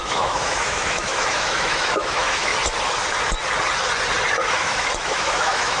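Chicken pieces sizzling in hot oil in a metal kadai while being turned with a spatula: a steady frying hiss, with a few sharp clicks of the spatula against the pan.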